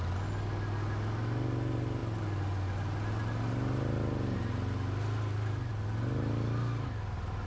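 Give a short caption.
Quad bike engines revving up and down in repeated surges, in several short cuts.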